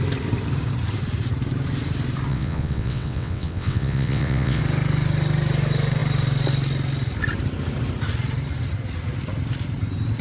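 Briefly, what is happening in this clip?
Street traffic noise: the low steady run of motorbike engines, swelling and fading as they pass, with scattered light clicks and clatter.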